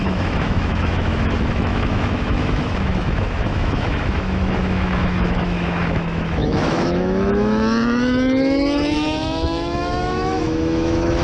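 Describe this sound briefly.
Motorcycle engines accelerating and revving.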